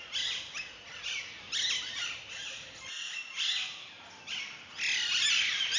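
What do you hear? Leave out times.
Parakeets calling.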